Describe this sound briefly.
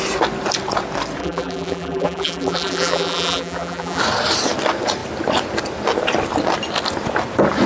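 Close-miked eating of chicken and rice by hand: irregular wet chewing, biting and mouth smacks, with a faint steady hum underneath.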